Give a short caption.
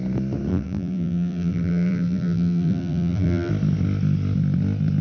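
Small Honda dirt bike's single-cylinder four-stroke engine running as it is ridden, its pitch rising and falling with the throttle.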